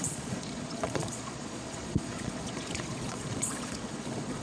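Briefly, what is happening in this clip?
Electric trolling motor on a kayak running steadily with a low hum, water washing along the hull, and a few sharp knocks.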